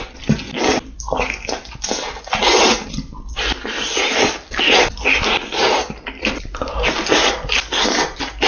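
Close-miked biting and chewing of a pizza slice: a run of irregular bites and mouth sounds, loudest about two and a half and four and a half seconds in.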